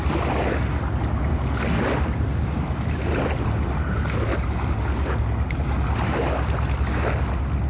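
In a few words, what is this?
water splashing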